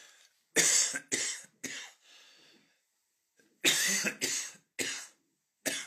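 A woman's hoarse laughter breaking into coughs. It comes in short separate bursts with pauses between them, and the longest run is about three and a half seconds in.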